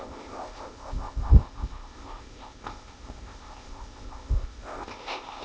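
Microfiber towel rubbing over the plastic dash trim of a Honda Gold Wing, working in vinyl and leather conditioner, with light irregular rubbing and a few soft bumps, the strongest about a second in.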